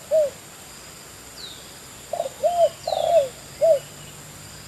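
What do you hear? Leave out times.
Spotted dove cooing.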